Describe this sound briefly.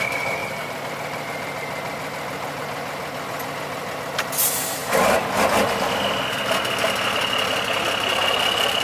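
Diesel engine of a 6x6 truck-trial truck working under load as it crawls out of a mud pit, with a high steady whistle over the engine note.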